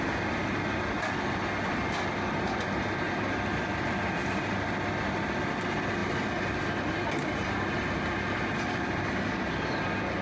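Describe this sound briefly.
Steady fan noise of a commercial conveyor pizza oven and kitchen extraction.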